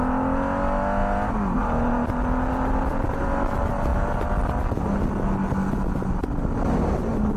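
1999 Honda Valkyrie's liquid-cooled 1500cc flat-six engine under hard acceleration, rising in pitch, with an upshift about one and a half seconds in. After that it runs at a steadier pitch at highway speed while rushing wind noise builds.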